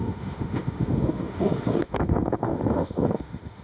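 Wind buffeting the camera's microphone as an uneven rumble, with one sharp knock about halfway through.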